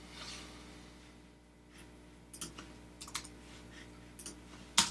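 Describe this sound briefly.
Typing on a computer keyboard.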